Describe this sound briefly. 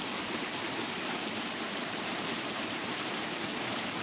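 Water rushing and splashing steadily through a bamboo-slat fish trap as eels and small fish thrash in it.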